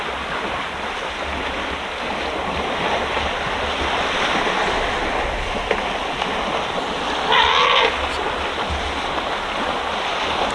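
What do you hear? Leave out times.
African elephants wading and splashing through shallow water, a steady sloshing wash.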